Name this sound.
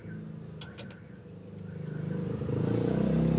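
vehicle engine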